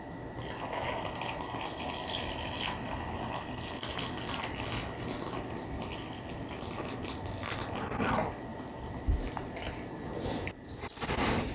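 Freshly boiled water poured in a thin, steady stream from a portable electric kettle into a paper cup of instant noodles: a faint, even splashing and trickling. It is followed by a brief, louder clatter near the end.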